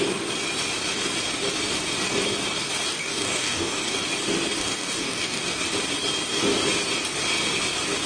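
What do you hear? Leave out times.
Wire nail making machine running: a loud, steady mechanical din with a continuous high-pitched whine and dull low knocks recurring through it.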